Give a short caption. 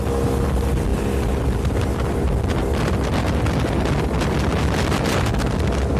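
Motorboat engine running steadily at speed, with heavy wind buffeting the microphone.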